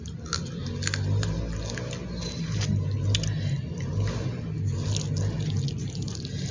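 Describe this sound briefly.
Someone eating pea rice by hand from a steel plate: scattered soft clicks and chewing sounds over a low steady hum.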